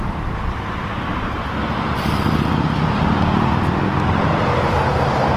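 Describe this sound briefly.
Steady road traffic passing.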